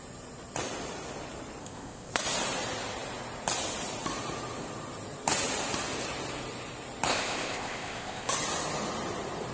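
Badminton rackets striking a shuttlecock back and forth in a rally: about seven sharp smacks, roughly one every second and a half, each followed by the echo of a large indoor sports hall.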